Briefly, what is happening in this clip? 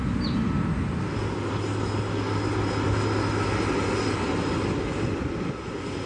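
Aircraft engines running as planes roll and taxi on the runway and taxiway, in several short clips.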